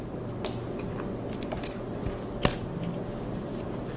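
Paper flash cards being handled and shuffled: faint rustling with small scattered clicks and one sharper tap a little past halfway, over a low steady hum.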